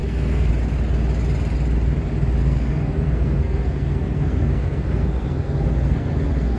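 Steady low drone of an idling diesel truck engine, even and unchanging.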